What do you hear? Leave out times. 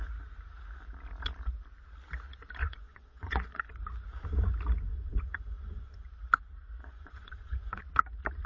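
A small boat moving along sea rocks, with a heavy steady low rumble and scattered knocks and splashes.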